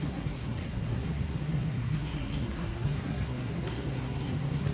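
Steady low rumble of street traffic noise, with a few faint clicks and short metallic clinks.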